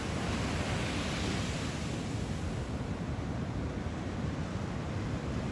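Ocean surf breaking on a beach: a steady wash of waves that swells a little about one and a half seconds in, with wind rumbling on the microphone.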